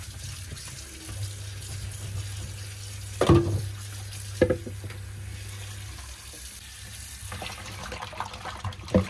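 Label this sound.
water tap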